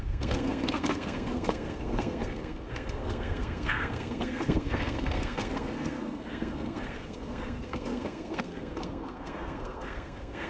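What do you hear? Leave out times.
Mountain bike ridden downhill on a dirt forest trail: tyres rolling over dirt, roots and dry leaves, with the frame, chain and parts rattling and knocking continuously over the bumps.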